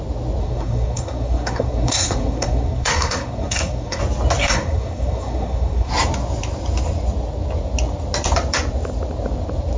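Scattered sharp clicks and taps of a hand wrench and fingers working on the bolts of an engine's water manifold, the loudest click about one and a half seconds in, over a faint low hum.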